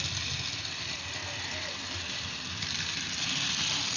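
Small motorized toy train (Daiso petit train Narita Express) whirring along plastic track: a steady high motor-and-wheel whir that grows louder over the last couple of seconds as the train passes close by.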